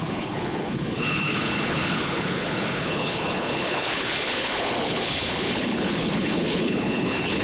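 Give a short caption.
Harrier's Rolls-Royce Pegasus turbofan heard from the cockpit as the jet takes off and climbs away low.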